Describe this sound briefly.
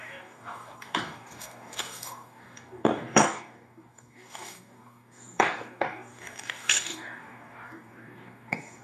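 Dishes and glass saucers being handled and set down.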